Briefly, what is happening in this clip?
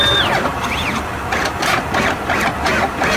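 Stepper motors of a CNC pen plotter moving the pen along its drawing path.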